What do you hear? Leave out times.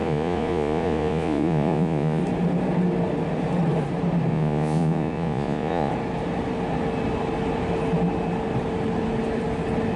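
Electric commuter train running along the line, heard from inside the front cab: a steady rumble of wheels on rails with an even hum.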